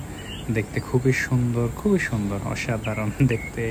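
A steady high-pitched insect drone, typical of crickets, runs under people's voices talking indistinctly.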